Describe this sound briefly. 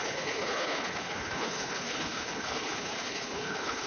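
Kintetsu electric commuter train running in along the station platform close by.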